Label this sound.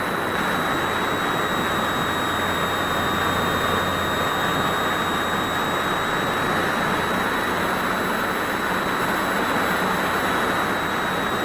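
RC plane motor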